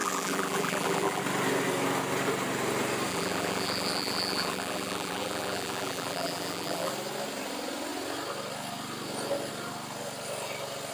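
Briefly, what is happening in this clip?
Engine of a remote-controlled, self-propelled flail mower running steadily under load as its flail shaft chops through thick grass.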